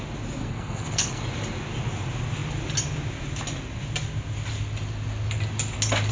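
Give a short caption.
Hand tools clinking and tapping on metal parts in a car's engine bay: several short, sharp clicks over a steady low hum.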